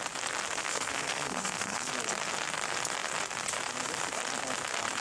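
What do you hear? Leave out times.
Steady rain falling, a dense hiss of drops with many small individual drop ticks.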